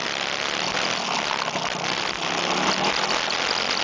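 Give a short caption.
Several small two-stroke scooter engines running and revving up and down as a group of vintage scooters rides along.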